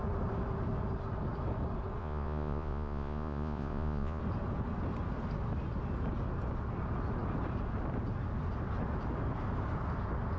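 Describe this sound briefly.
Wind rushing over an action camera's microphone and road noise from an e-bike riding at speed.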